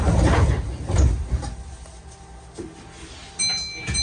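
Keihan train's running noise heard from inside the cab: a low rumble that fades about one and a half seconds in, then a faint steady high tone and a couple of clicks near the end.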